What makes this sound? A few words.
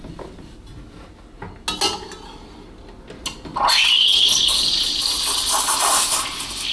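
steam wand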